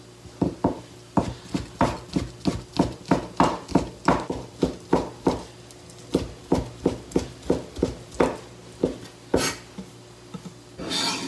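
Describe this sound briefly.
Kitchen knife slicing soaked shiitake mushrooms into thin strips on a plastic cutting board.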